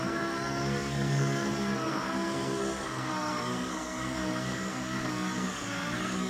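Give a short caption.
Dual-action sander running steadily while wet-sanding fresh clear coat on a painted door.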